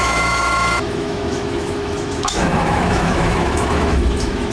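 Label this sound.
CNC mill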